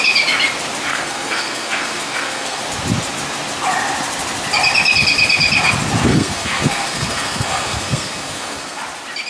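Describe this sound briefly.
A bird calling.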